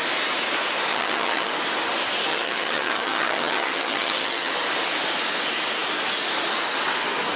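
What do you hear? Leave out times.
Loud, steady din of running detergent-packaging machinery, a dense mechanical hiss and rattle with faint brief high whines now and then.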